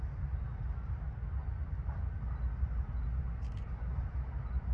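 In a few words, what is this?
train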